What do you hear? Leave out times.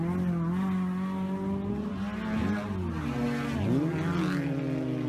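Off-road race vehicle's engine revving hard under full throttle.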